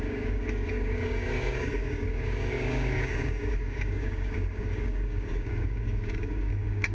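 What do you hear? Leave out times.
Volvo 850 race car's inline five-cylinder engine heard from inside the stripped cabin, revving hard and easing off again and again as the car is driven around a circuit, its pitch rising and falling.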